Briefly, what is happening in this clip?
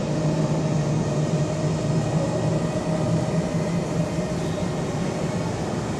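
Steady machine hum with an even rushing noise, typical of a gym's air-conditioning running.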